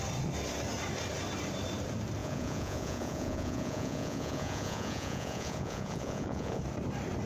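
Motorcycle riding in town traffic, heard from a phone mounted on the bike: a steady mix of engine and road noise, with the low rumble of a tanker truck driving close alongside.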